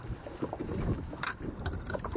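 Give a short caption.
Wind buffeting the microphone on a small boat, with water lapping and knocking irregularly against the hull.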